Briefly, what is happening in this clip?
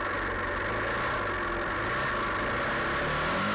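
Yamaha 400 dirt bike engine running loud while the bike is ridden.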